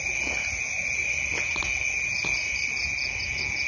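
Crickets and other night insects trilling steadily and high-pitched. A second insect pulses about five times a second from about halfway through, and there are a few faint clicks.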